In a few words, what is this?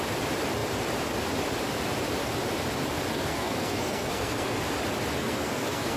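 stream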